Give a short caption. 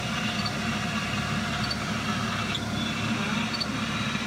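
Steady machinery hum inside a submersible's cabin.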